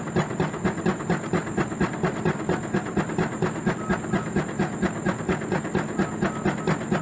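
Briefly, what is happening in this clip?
Pile-driving rig's hydraulic impact hammer striking a precast concrete pile over and over, driving it into the ground.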